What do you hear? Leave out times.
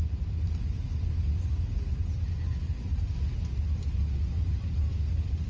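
Cabin noise inside a four-engined Airbus A380 during its take-off roll: a steady low rumble from the engines and the wheels on the runway, growing louder as the aircraft gathers speed.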